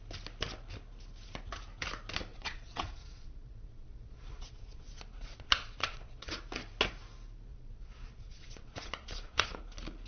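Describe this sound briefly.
A tarot deck being shuffled and handled by hand.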